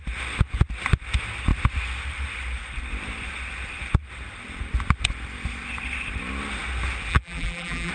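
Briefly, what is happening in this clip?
BMW F800GS parallel-twin motorcycle running off-road, heard through heavy wind buffeting on a helmet-mounted camera. Repeated sharp knocks come from the bike jolting over the rough gravel track, and the engine note rises and falls a few times as the rider works the throttle.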